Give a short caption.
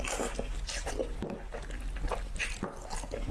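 Close-miked eating: a woman biting and chewing braised soft-shelled turtle, a steady run of quick clicks and smacks from her mouth.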